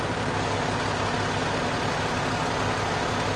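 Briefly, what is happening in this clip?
Fire engine's diesel engine idling steadily close by, a loud, even hum.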